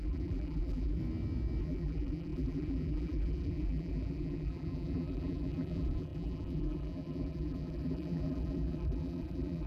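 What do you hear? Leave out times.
Jet airliner's engines at takeoff thrust, heard from inside the cabin, through the takeoff roll and into the climb. There is a steady, loud low rumble with several steady whining tones above it.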